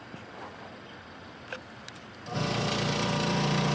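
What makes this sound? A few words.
motor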